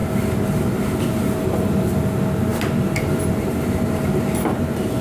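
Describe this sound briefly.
Steady rumble and hum of kitchen ventilation, with a few light clicks and knocks of a wooden rolling pin working stuffed paratha dough on a stainless-steel worktop.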